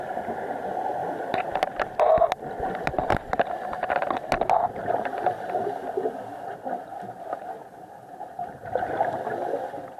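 Muffled underwater sound inside an action camera's waterproof housing: a scuba diver's regulator exhaust bubbling. A run of about a dozen sharp clicks and knocks comes in the first half, from about one and a half seconds in.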